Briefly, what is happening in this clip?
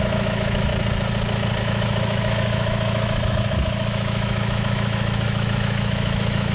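Farm tractor engine running steadily as it pulls a plastic mulch layer down the field.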